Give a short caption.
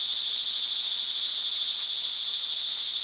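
A dense chorus of crickets trilling without a break: a steady, high-pitched buzz.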